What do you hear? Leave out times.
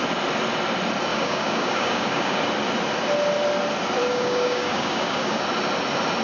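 Steady cabin noise of a Boeing 757-200 in flight, a constant rush of engine and airflow heard through the fuselage.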